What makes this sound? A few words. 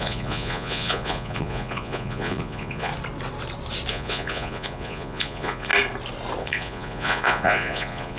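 eating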